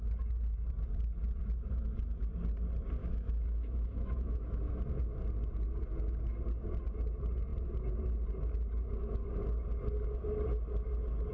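Wind buffeting the microphone of an action camera mounted on a moving bike, a loud steady low rumble, with a dense run of small rattling clicks from the mount over the road. Car traffic hums around it, and a faint steady tone comes in during the second half.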